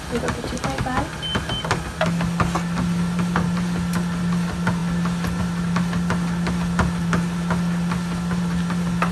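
Treadmill motor humming steadily under the running belt, with the light, irregular ticking of a husky's claws and pads as it walks on the belt. A short beep sounds near the start, and the hum grows louder about one and a half seconds in.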